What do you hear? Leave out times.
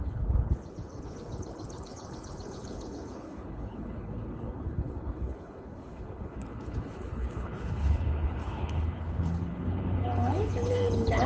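Outdoor ambience over a low steady rumble.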